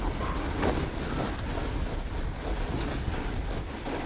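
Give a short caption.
Steady wind rush on the camera microphone of a fatbike riding along a snowy trail.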